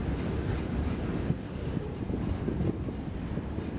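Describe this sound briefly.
A freight train's wagons rolling past at steady speed: a continuous noise of wheels on rail with irregular clickety-clack over the rail joints.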